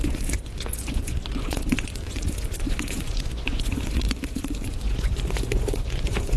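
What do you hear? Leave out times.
Close-miked mouth sounds of chewing, together with the sticky squish of fingers mixing and pressing biryani rice on a plate. Many small sharp clicks and smacks are scattered throughout.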